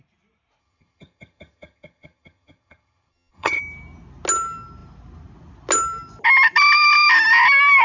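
A hen pecks the metal keys of a toy xylophone, striking three ringing notes. A rooster then crows once, loud and about two seconds long.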